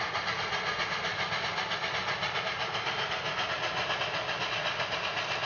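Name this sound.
steam locomotive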